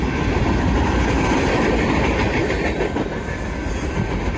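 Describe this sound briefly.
Freight train's boxcars rolling past close by, a loud steady rumble with the clatter of steel wheels on the rails.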